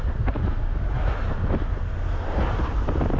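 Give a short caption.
Wind buffeting the microphone over the steady low rumble of a car driving along a street.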